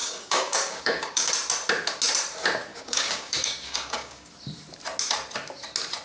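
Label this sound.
spanner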